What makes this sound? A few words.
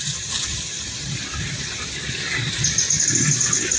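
bird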